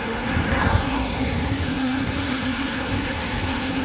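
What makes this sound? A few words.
quadcopter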